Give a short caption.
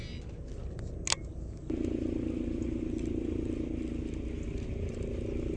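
Baitcasting reel casting and retrieving a spinnerbait.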